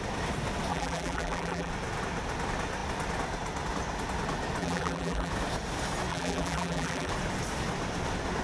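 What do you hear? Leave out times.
A long freight train of covered goods wagons passing close at speed: a steady, loud noise of its wheels running on the rails.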